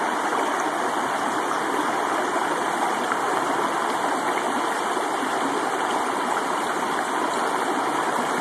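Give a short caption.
Rocky mountain creek rushing over stones in shallow riffles.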